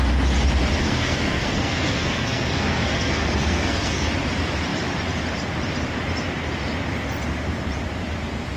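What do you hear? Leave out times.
Steady wash of outdoor noise like nearby traffic, with faint high chirps from a huge flock of birds wheeling overhead.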